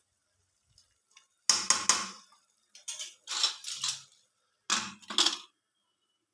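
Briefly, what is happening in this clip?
Steel ladle scraping and clanking against the metal of a Hawkins aluminium pressure cooker as potato curry is stirred and the cooker is closed.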